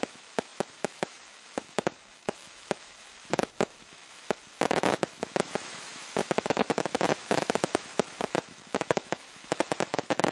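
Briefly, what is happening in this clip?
Fireworks going off.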